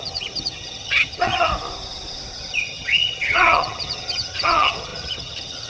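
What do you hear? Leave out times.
Wild birds calling again and again.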